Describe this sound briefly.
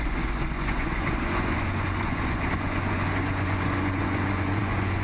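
Onboard sound of a Briggs & Stratton four-stroke kart engine running at racing speed. Its note rises and falls as the throttle opens and closes through the corners.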